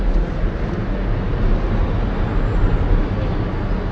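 Steady city street background noise: a continuous low rumble of traffic with no single event standing out.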